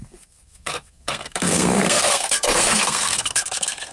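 A hollow hard-plastic surprise egg cracking and breaking apart under a car tyre: a sharp crack about a second in, then a couple of seconds of loud crunching and splintering before it eases off.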